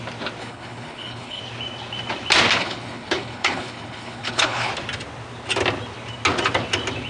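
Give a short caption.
Screen panel being fitted back into a metal storm door: a scattered series of sharp clicks and knocks as the frame is pushed, tapped and seated in place.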